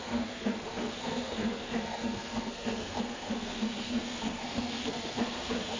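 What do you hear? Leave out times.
Steam locomotive working, with a steady rhythm of exhaust beats over a continuous hiss of steam.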